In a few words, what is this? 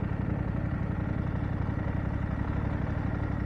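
motorcycle engine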